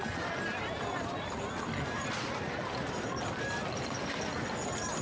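Busy street ambience: a crowd of voices chattering, with horse hooves clip-clopping.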